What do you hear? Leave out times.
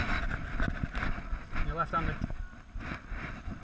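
Running footsteps with gear rattling and clothing rubbing against the chest-mounted camera, as an airsoft player moves across grass and through brush.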